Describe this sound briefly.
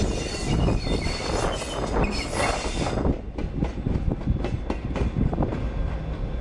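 Virgin Trains Class 57 diesel locomotive passing close by, its EMD two-stroke diesel engine rumbling steadily.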